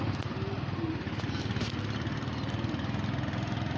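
Small engine running steadily with a fast, even beat, heard from on board a moving vehicle on a dirt road.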